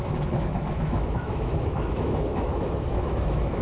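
A passenger train carriage running, heard from inside: a steady, loud rumble with faint light rattles and clicks from the wheels and the car body.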